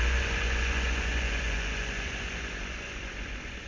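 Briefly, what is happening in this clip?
Paramotor engine and propeller running with a rush of wind.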